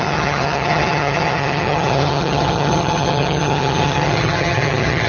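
Tractor diesel engines running steadily, an even drone with no break.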